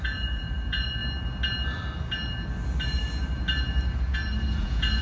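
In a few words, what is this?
diesel locomotive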